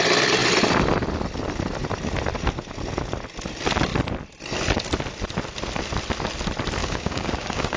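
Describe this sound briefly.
Seidel SE-170 seven-cylinder radial model aircraft engine running in on a test bench with its propeller.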